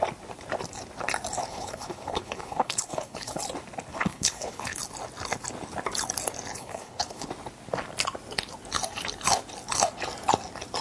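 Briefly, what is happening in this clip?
Close-miked chewing of gwamegi, semi-dried fish: a steady run of small irregular mouth clicks and smacks as it is chewed.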